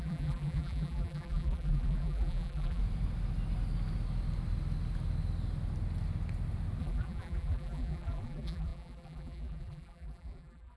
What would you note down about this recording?
Fishing boats, Traveling through, Sony PCM D50 + Soundman OKM II